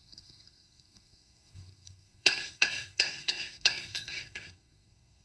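Fenugreek seeds sizzling faintly in hot mustard oil in a wok, broken in the middle by a metal spatula stirring, with about eight quick scrapes and knocks against the pan.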